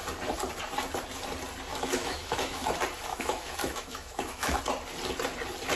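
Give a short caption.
A thick, wet mixture of ground turkey, mashed sweet potato and vegetables being stirred in a large pot.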